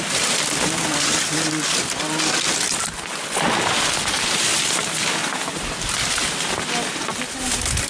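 Dry saw palmetto fronds and leaf litter rustling and crackling as people push through the scrub on foot, with a louder brush of fronds about three and a half seconds in.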